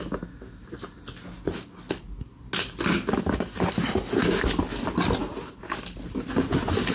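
Cardboard shipping box being opened by hand: packing tape slit with a pin and the flaps pulled open, giving irregular scrapes, crinkles and knocks, the sharpest a knock about two and a half seconds in.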